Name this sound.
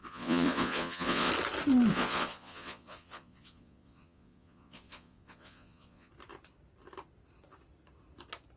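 crisp packet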